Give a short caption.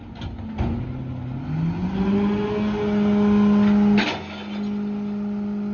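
Diesel engine of a Mack LEU garbage truck with a Heil 5000 rear-loader body: it slows.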